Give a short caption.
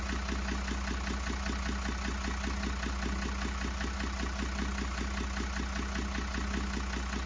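Marine diesel engine running steadily at idle, loud, with a rapid even beat. It is kept running while a block tester checks its coolant for exhaust gases from a suspected head gasket leak.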